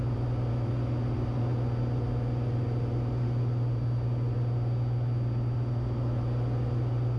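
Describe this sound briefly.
Cessna 182T's six-cylinder Lycoming IO-540 engine and propeller running steadily in flight, a constant low drone heard from inside the cabin, with a faint high steady whine under it.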